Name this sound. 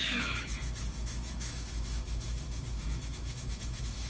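person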